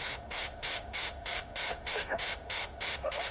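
XParanormal VR-Ghostbox software sweeping: regular short bursts of static, about three a second, over a steady tone, with a few brief chopped sound fragments cut in.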